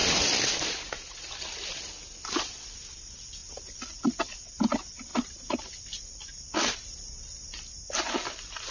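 Scattered short knocks and taps as a long pole sickle (egrek) is raised up an oil palm trunk and worked among the fronds, with a louder knock about seven seconds in. A loud burst of rustling noise fills the first second. A steady high insect drone runs underneath.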